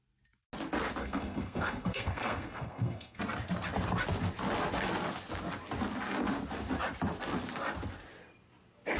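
A dog panting hard as it bounds about on carpet, with many sharp thumps and light jingles mixed in. It starts after a brief silence and stops about a second before the end.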